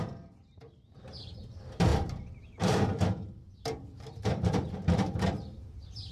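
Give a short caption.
Steel Craftsman tool chest drawers being pulled open and pushed shut on their metal slides.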